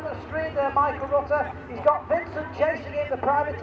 Silverstone Circuit, Towcester, UK - BSB 1998 ... Superbikes ... Race 2 ...
BSB 1998 ... Superbikes ... Race 2 ... commentary ... one point stereo mic to minidisk ... date correct ... time optional ...